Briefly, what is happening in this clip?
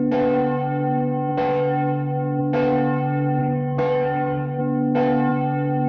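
Large church bell swinging full circle on its own.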